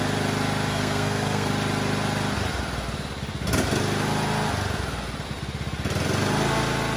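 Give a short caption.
Single-cylinder Briggs & Stratton 21 hp engine of a John Deere LA125 riding mower running, its pitch dipping and picking up again several times as the mower is driven, with a few sharp clicks. It runs on a newly replaced head gasket.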